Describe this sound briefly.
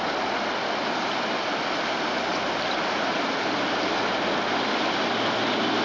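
Shallow river rushing over rocks and riffles: a steady roar of running water.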